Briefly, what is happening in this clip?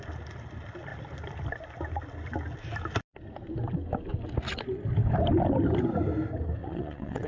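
Underwater.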